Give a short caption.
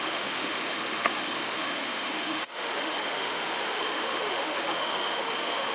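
Steady rushing of a forest stream over rocks, with thin steady high tones over it.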